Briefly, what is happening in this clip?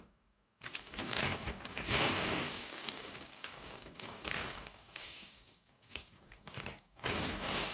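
Crunchy slime being worked by hand.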